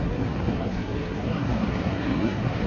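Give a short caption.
Freight train of covered hopper cars rolling across a steel railroad bridge: a loud, steady rumble of wheels on rail with faint clicks.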